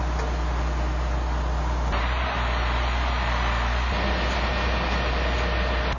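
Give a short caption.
Steady road-traffic noise from a busy freeway, followed after several abrupt cuts by a steady low outdoor rumble.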